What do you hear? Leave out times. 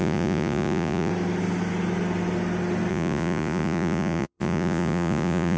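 Steady low electrical hum of a kitchen appliance, with no other events.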